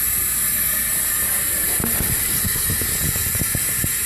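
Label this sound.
clicks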